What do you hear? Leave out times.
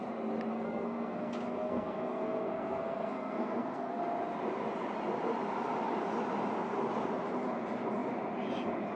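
An Edinburgh tram (CAF Urbos 3) running along its line, heard from inside the passenger cabin: a steady rolling rumble of wheels on rail.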